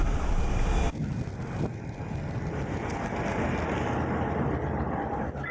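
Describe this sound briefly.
Houston METRO light-rail tram running past at close range, its drive whining in steady tones.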